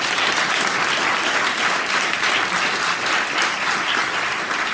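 An audience applauding: dense, steady clapping from many hands that eases off a little toward the end.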